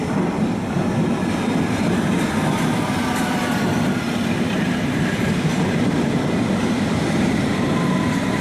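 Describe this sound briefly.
London Underground S7 Stock sub-surface train running into the platform and braking to a stop, over a steady rumble.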